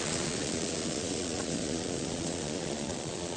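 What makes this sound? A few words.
ocean surf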